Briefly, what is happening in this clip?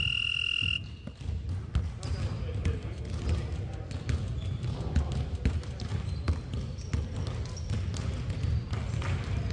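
Basketball game on a hardwood gym floor, echoing in a large hall: a ball bouncing, sneakers squeaking on the floor in short rising-and-falling squeals, and players calling out.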